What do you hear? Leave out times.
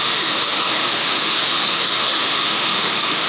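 Countertop food processor motor running at full speed, chopping tomatoes and onion for pico de gallo: a loud, steady whine.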